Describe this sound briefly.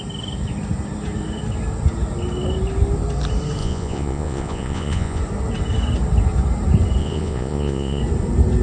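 Evening outdoor ambience.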